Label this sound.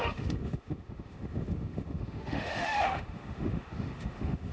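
goat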